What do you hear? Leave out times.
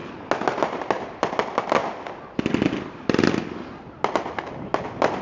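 Fireworks going off.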